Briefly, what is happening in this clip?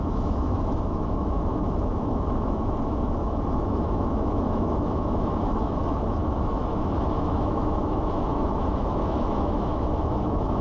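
Steady in-cabin sound of a V6 car cruising at highway speed: an even engine drone mixed with tyre and road noise, with no revving.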